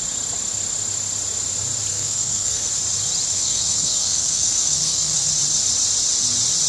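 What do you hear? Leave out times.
Steady high-pitched chorus of singing insects.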